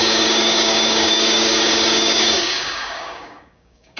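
Ninja personal blender running steadily with a whirring motor hum, blending a liquid coquito mix, then winding down and stopping about three seconds in. A short click near the end.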